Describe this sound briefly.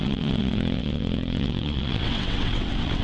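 Outdoor road traffic.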